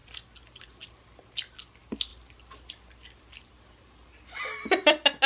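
Small mouth clicks and lip smacks from a woman, then a short, loud burst of laughter near the end.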